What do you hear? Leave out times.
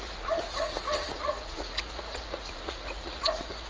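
A dog yapping.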